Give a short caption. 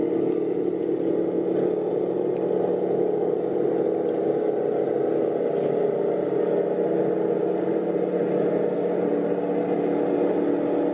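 Running sound of a 1/16 Tamiya Centurion radio-controlled tank: the Full Option kit's simulated engine sound from its loudspeaker, with the whir of the electric drive. It runs steadily throughout.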